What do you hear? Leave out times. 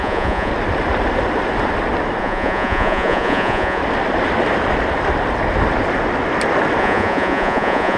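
Fast mountain river, the Poudre, rushing through rapids over rocks: a steady, even whitewater rush.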